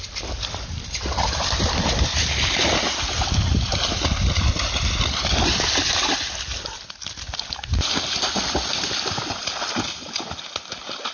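Golden retrievers crashing through thin, half-melted pond ice, with crunching, clattering ice and splashing in the icy water, busiest and loudest in the middle.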